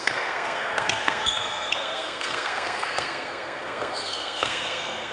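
Basketball game sounds on a hardwood gym floor: the ball bouncing in a few sharp knocks, a cluster about a second in and more near the end, with sneakers squeaking in short high squeals over the steady noise of the gym.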